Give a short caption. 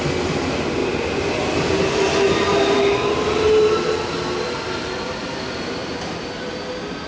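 Nankai Limited Express Southern electric train passing close by: a steady rolling roar of wheels on rail, with whining tones that fall in pitch.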